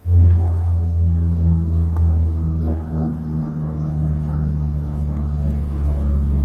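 An appliance's steady, loud low electrical hum that starts abruptly about half a second in.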